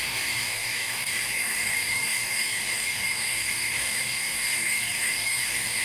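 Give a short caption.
Cottage-cheese dough balls frying in shallow oil in a skillet, an even sizzle with fine crackles.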